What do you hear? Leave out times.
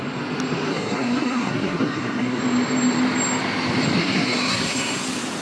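Steady city road traffic, with car and heavier vehicle engines running past.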